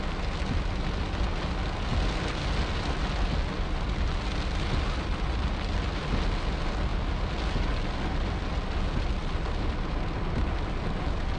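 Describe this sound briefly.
Heavy rain falling steadily on a car's roof and windshield, heard from inside the car.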